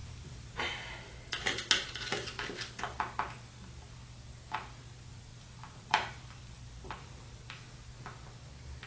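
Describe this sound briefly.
Light metal clicks and taps from steel hairpin legs and screws being handled and screwed onto a table panel.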